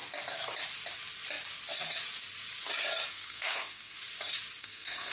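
Sliced onions sizzling in oil and butter in a steel kadhai, with a metal spatula scraping and knocking against the pan every second or so as they are stirred. They are being fried until golden brown.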